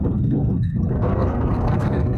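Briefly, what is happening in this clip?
Farm tractor engine running steadily as the tractor is driven, heard from the driver's seat.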